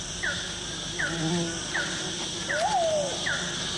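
Rainforest ambience: a steady, shrill chorus of insects, with a short falling call repeated about every three-quarters of a second. About three seconds in, one louder call rises and then falls.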